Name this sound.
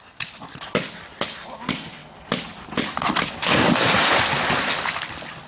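stick strikes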